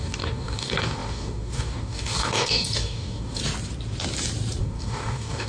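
Plastic piping bag crinkling and rustling as it is squeezed, in short bursts, the loudest about two and a half seconds in.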